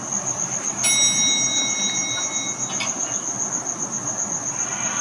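Cricket chirping: a steady, high, rapidly pulsing trill. From about a second in, a chime-like tone rings for about two seconds and ends in a click.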